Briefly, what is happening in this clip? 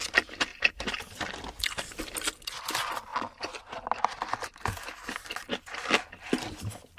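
Close-miked chewing of a mouthful of food, with dense crackling clicks.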